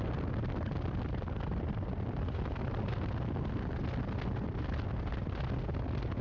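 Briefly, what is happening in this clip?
Kawasaki Versys 650 parallel-twin engine running steadily under way on a gravel track, mixed with heavy wind noise on the microphone.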